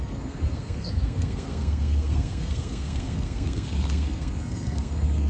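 Wind buffeting the microphone outdoors: uneven low rumbling gusts over a steady outdoor hiss.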